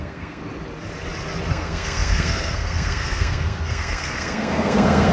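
Boat under way: a steady low engine hum under rushing water and wind buffeting the microphone, growing louder toward the end.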